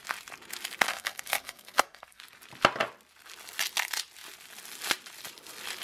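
Plastic bubble wrap crinkling and crackling as it is handled and pulled open by hand, with a few sharper, louder crackles along the way.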